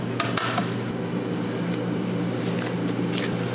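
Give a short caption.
A steady low mechanical hum, with a few sharp clicks and knocks over it.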